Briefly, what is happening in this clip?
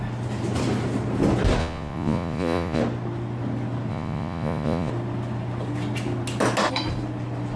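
Kitchen clatter: scattered clinks and knocks of a stainless steel pan and utensils being handled on a cooktop.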